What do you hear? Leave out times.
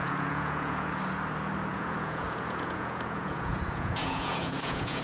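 German shorthaired pointer digging and pawing at crusty snow, scraping and crunching.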